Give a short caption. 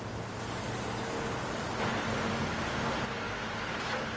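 Heavy diesel demolition machinery running, its engine pitch rising and falling over a steady wash of noise, with a few short knocks.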